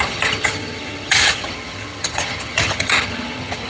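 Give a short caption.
Computer keyboard being typed on: irregular bursts of keystrokes, with a few louder key presses scattered among them.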